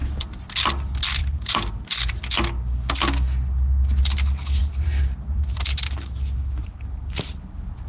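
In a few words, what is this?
hand tools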